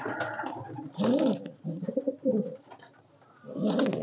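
Domestic pigeon cooing: three bouts of low coos, about a second in, around two seconds in, and near the end.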